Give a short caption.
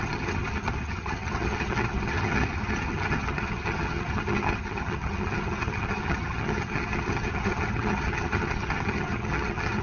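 A 360 sprint car's V8 engine running at a fairly steady pitch, heard from the car's onboard camera.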